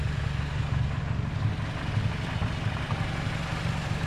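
Car engine idling with a steady low rumble.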